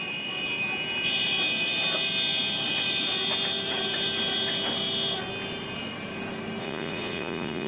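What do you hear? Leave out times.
Several vehicle horns blown together and held on in a continuous chord of steady tones.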